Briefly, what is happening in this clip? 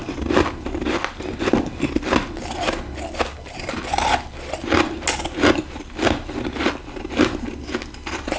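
Close-up crunching and chewing of a mouthful of powdery refrozen humidifier frost from a deep freezer: a steady run of small crackles with louder crunches here and there.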